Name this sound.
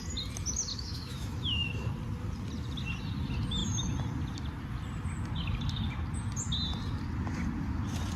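honeybee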